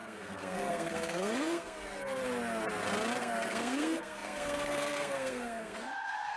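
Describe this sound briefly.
A motorcycle engine revving up and down several times.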